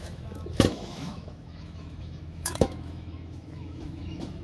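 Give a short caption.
Fish roe being handled in a stainless steel bowl.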